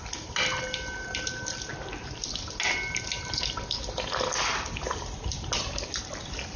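Vanaspati ghee sizzling and crackling softly around a satpura deep-frying on a very low flame, as a steel ladle pours hot ghee back over it in dribbles. A few sharp metal clinks of the ladle against the aluminium kadai, the first two, about half a second and three seconds in, ringing briefly.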